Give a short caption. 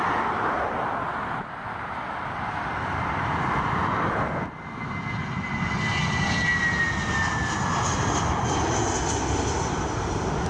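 Airbus A320-family airliner's twin jet engines at takeoff power: a loud, steady rush of engine noise.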